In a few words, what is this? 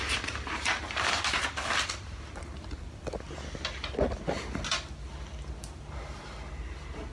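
phone handling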